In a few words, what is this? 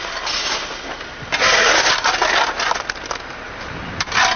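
coal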